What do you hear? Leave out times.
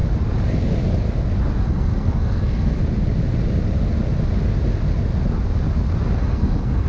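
Steady rush of airflow and wind buffeting on the microphone of a light aircraft in flight, mostly a low, heavy noise.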